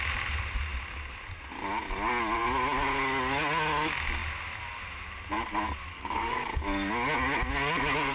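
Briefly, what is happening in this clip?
Yamaha YZ125 two-stroke motocross engine at high revs under hard acceleration. Its pitch climbs and drops again and again as the rider goes up through the gears and rolls off. Wind buffets the helmet-mounted microphone.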